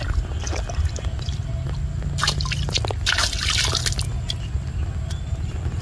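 Water splashing in the shallows as a fish is hauled in on a handline, in two bursts about two and a half and three and a half seconds in. A sharp tap just after the start.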